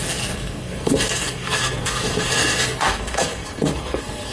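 Paper towel rustling and dabbing against a non-stick craft mat as wet ink is blotted, with a few light knocks and one sharp click about three seconds in.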